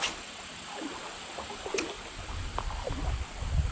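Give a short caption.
Wading through a shallow creek.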